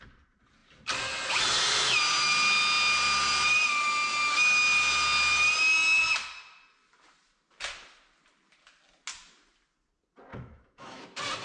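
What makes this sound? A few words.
cordless drill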